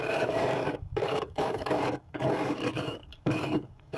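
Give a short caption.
A large metal spoon scraping flaky frost off the inside wall of a freezer.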